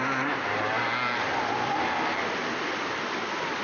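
Distant dirt bike engine running under load as it climbs a steep dirt hill, a steady low note that fades after about a second and a half. It sits under a steady rushing noise.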